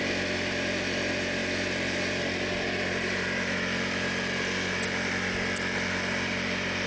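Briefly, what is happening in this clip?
A steady machine hum made of many layered tones, holding one pitch and level, with a few faint ticks.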